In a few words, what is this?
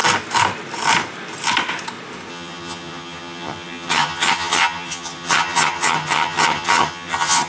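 food preparation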